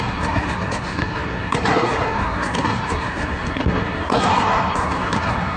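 Tennis ball struck hard by a racket twice, about two and a half seconds apart, with fainter ball bounces on the court between. The hits echo in a large indoor tennis hall.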